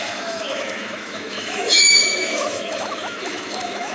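A guinea pig squeaks once, about two seconds in: a short, high-pitched call.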